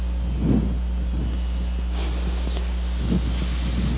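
Steady low electrical hum with a faint background hiss, and two brief soft breath-like sounds, one about a second in and one near the end.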